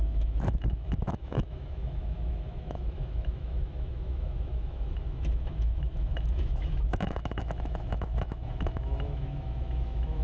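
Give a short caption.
Car driving along a road: a steady low rumble of engine and tyres.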